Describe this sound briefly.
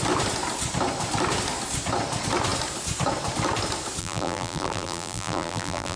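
Semi-automatic cartonating machine running.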